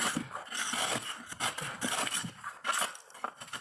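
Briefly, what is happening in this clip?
Metal scraper blade scraping bubbled old paint and filler off the base of a smooth wall, in many short, irregular strokes with brief pauses between them.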